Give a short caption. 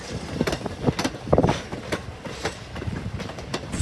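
Strasburg Rail Road passenger coaches rolling past, their wheels clicking over rail joints in an uneven clickety-clack over a steady rumble.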